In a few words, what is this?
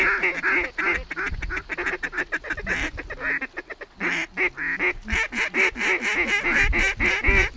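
waterfowl flock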